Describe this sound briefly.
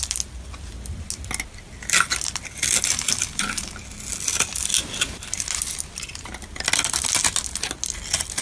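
Dry bar soap cut with a snap-off utility-knife blade: crisp crunching and crackling as small pre-scored cubes and crumbs break away.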